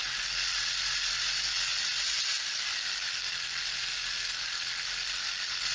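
Dspiae rechargeable reciprocating sander running at its higher speed, its small sanding tip working against a plastic kit part to sand out an ejector pin mark: a steady, even buzz and hiss.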